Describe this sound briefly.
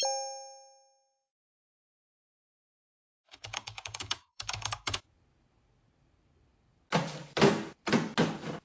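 Close-miked household handling sounds.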